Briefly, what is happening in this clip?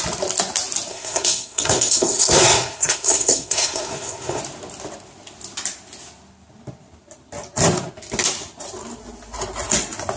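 Cardboard tripod box being handled and opened.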